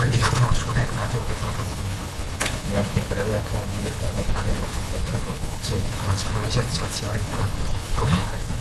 via San Vito, Trieste, Italy - small window with riped safety net
whispering voices ... wondering why there is someone standing still, close to small window, with hand, silently projected inside ... discussing dilemma on what kind of sounds are almost inaudible